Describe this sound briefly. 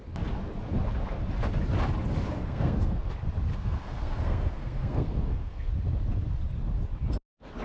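Wind rumbling and gusting across the microphone on an open boat at sea, over the wash of the sea, with a few short knocks.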